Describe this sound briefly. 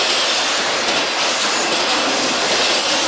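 Norfolk Southern intermodal freight cars loaded with containers and trailers rolling past, a loud steady rumble with wheels clicking over the rail joints.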